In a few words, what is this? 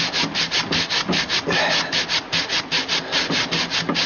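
scrubbing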